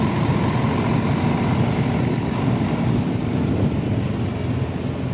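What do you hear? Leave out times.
Bus and road traffic noise across three spliced clips: a quieter stretch of city bus engine sound.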